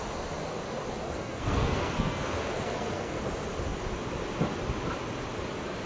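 Steady rushing of a fast-flowing stream, with some wind on the microphone. A brief low buffet comes about one and a half seconds in, and a single sharp tick about three-quarters of the way through.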